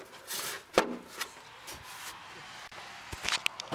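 Plastic engine cover being pushed down onto its rubber-clip mounting pins: rubbing of plastic and sharp clicks as it seats, the loudest click about a second in and a few more near the end.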